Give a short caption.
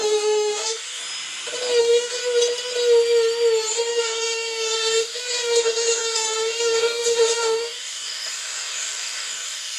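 Marathon micro motor handpiece spinning a diamond burr against wood: a high, steady electric whine.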